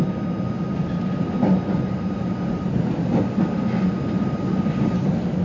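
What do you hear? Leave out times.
Tatra-Yug K1M8 articulated tram running along the track, heard from inside the passenger saloon: a steady rumble of wheels and running gear with scattered knocks over rail joints.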